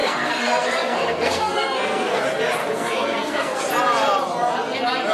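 Party chatter: several men and women talking at once, their voices overlapping so that no single conversation stands out.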